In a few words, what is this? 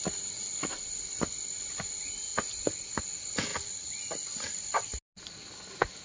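footsteps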